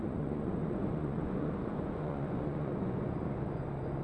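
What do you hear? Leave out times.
DJI F550 hexacopter in flight, its six electric motors and propellers giving a steady low buzz over a dense rushing noise, heard from a camera mounted on the aircraft.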